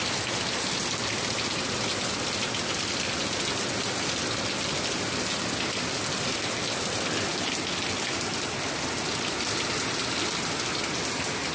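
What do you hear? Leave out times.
Heavy rain falling steadily on paved ground and into standing water, a dense even hiss of drops pattering and splashing.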